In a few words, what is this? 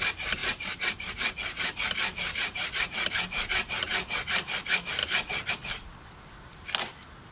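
buck saw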